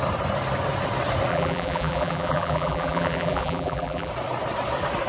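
Engine of an inflatable rescue boat running steadily, a constant hum mixed with wind and water noise.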